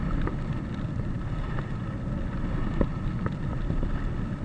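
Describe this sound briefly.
Skis sliding and carving down a groomed snow slope, a steady scraping hiss with wind rushing past the microphone.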